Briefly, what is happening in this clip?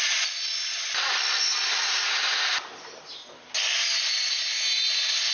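Table saw cutting wood: two long passes of the spinning blade through the stock.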